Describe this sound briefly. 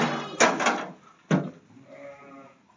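Livestock bleating: a run of repeated high calls of varying length.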